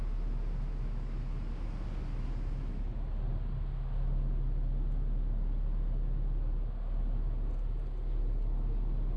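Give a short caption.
Sakurajima ferry's engines running under way with a steady low drone, mixed with the rush of air and water heard on the open deck.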